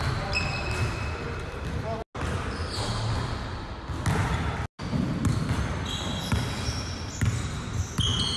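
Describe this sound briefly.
A basketball dribbled on a hardwood gym floor, bouncing repeatedly, with sneakers squeaking sharply as the players cut and move. The sound drops out abruptly several times.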